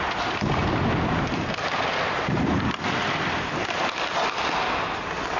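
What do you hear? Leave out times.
Ice hockey rink din: a steady wash of crowd voices and skate noise with scattered sharp knocks, typical of pucks and sticks hitting pads and boards.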